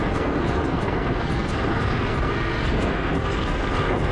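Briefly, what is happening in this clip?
Motorcycle on the move, its engine running steadily under a heavy, even rush of wind noise, with scattered light clicks and rattles.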